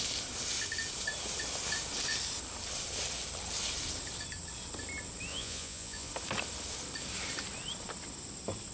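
Steady high-pitched trilling of insects in a late-summer meadow, with a soft knock about six seconds in.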